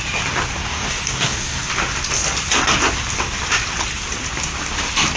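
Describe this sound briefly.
Many light, irregular clicks and pattering from rabbits shuffling, scratching and feeding on the wire-mesh floors of their cages.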